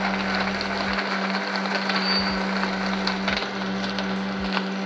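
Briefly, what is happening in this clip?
Loud high-powered countertop blender running at full speed, a steady motor hum under the grinding of ice blended with water and jaggery.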